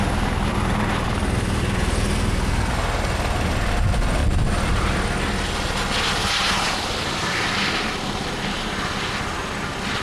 Soundscapes > Urban
Helicopter land at Riverside Methodist Hospital
Helicopter for emergency medical transport equipment EC-130 company name Medflight. Tail number not recorded. Helicopter is landing on pad; engine, blades slowing down. Recorded on ground level about 50 feet away by me on Zoom h1 essential.
aircraft, Helicopter, landing